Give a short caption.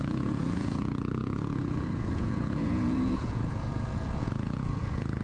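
Enduro dirt bike engine running hard and revving up and down without a break as it is ridden off-road.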